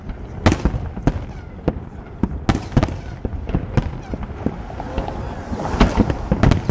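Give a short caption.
Aerial fireworks shells bursting over and over at irregular intervals, a dense run of booms and sharp cracks.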